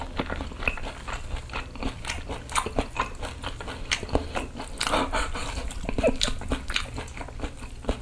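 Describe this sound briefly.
A person biting into a crisp fried shredded-potato pancake (gamja-jeon) and chewing it.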